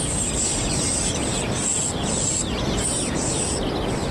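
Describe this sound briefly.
Forest ambience: a steady hiss with high, thin bird chirps.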